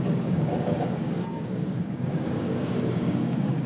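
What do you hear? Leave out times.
Electric stick welding on a steel square-tube frame: a steady crackling, hissing arc as a joint is run.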